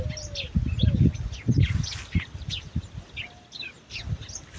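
Many small birds chirping in a tree, short high calls overlapping throughout, with irregular low rumbling thumps on the microphone, loudest a little under two seconds in.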